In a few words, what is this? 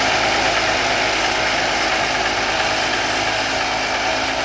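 tractor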